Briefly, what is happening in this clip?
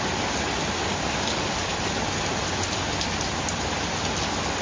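Steady rain falling on a wooden deck and garden: a dense, even hiss of rain with many individual drops ticking sharply through it.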